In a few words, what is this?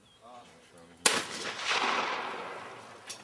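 shotgun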